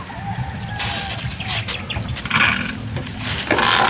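Manual lever-pump knapsack sprayer being worked while spraying a rice crop: faint squeaks from the pump mechanism early on, then short rustling hisses of plants and spray, twice.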